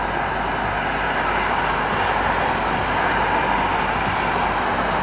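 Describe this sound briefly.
Steady outdoor noise, a dense even hiss, with a faint low hum underneath.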